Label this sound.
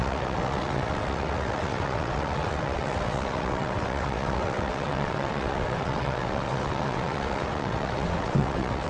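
road traffic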